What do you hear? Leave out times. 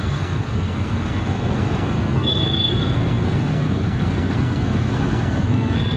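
Loud, steady low rumble of heavy vehicle noise, with short high-pitched squeals several times.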